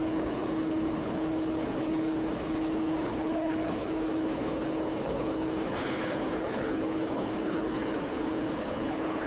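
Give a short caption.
Steady industrial roar with a droning hum from a gas-fired tunnel kiln's machinery.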